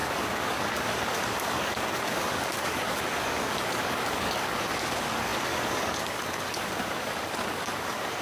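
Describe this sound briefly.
Steady heavy rain falling in an even hiss, with scattered close drops ticking sharply.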